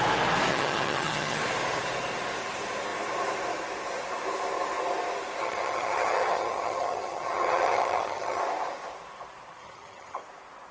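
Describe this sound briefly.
CrossCountry Voyager diesel multiple unit passing along the platform.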